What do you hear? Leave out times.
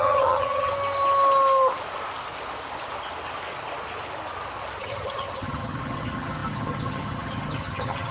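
Ripe rice stalks rustling and crackling as they are harvested by hand.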